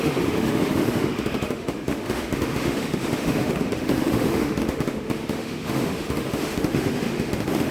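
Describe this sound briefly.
Aerial fireworks bursting close by in rapid succession: a dense, continuous crackle of many reports with no pause.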